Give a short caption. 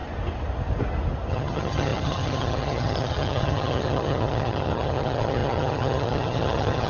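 Passenger train in motion, heard from an open carriage window.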